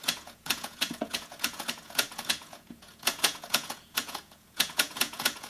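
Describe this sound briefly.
Typewriter keys striking in quick, irregular runs of clacks.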